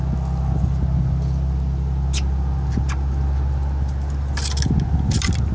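A steady, low engine hum, like a motor running at a constant idle, with a few faint sharp clicks; it fades about four and a half seconds in as irregular tapping returns.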